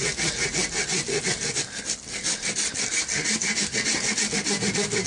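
Hand saw cutting through wood in quick, even back-and-forth strokes.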